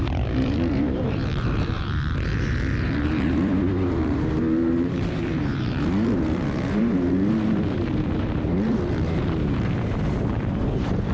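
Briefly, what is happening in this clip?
Motocross dirt bike engine racing hard, its pitch rising and falling over and over as the throttle is opened and closed through the corners and jumps.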